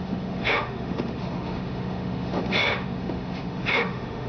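Chip carving knife slicing and scraping basswood while cleaning up cuts: three short scratchy strokes, about a second in, near the three-second mark and near four seconds, over a faint steady hum.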